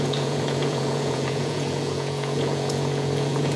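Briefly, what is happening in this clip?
Banana-flower garelu batter (soaked chana and urad dal) dropped into hot oil and deep-frying, sizzling and bubbling steadily with small crackles.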